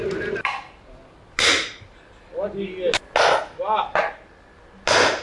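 Milk briefly pouring into a metal pot, then a sledgehammer striking steel wedges driven into a log to split firewood. There are about five blows at irregular intervals of roughly a second, some sharp and ringing, some duller and heavier.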